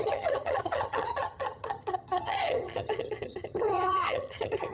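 A baby giggling and laughing in quick repeated chuckles, with a high wavering squeal about four seconds in.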